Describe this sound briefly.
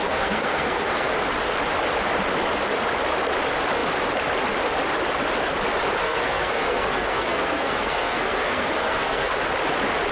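Steady rushing of water, an even unbroken roar of water pouring below.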